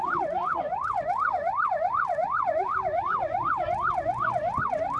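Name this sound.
police siren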